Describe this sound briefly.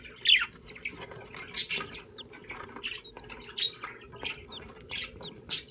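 Budgerigars chirping and chattering softly.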